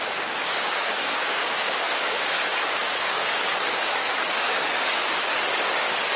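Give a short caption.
Stream water rushing and splashing over rocks in close-up, a steady rushing noise.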